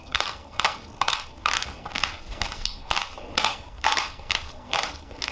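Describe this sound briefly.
Close-up crunching of raw rice grains being chewed.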